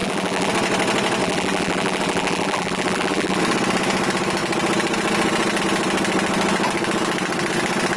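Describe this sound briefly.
Impact wrench hammering steadily as it drives the screw of a ball joint press on a Dana 60 steering knuckle.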